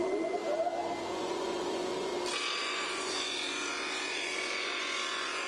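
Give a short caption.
Vintage 7-inch planer/jointer running.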